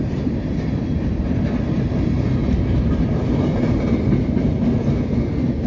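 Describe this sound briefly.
Norfolk Southern covered hopper cars rolling past at close range: a steady, loud rumble of the freight train with the clickety-clack of wheels over the rails.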